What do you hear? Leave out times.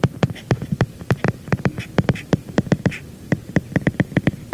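Quick, irregular taps on a tablet's glass screen, often in rapid runs, as numbers are keyed on the on-screen keypad and figures are handwritten with a stylus.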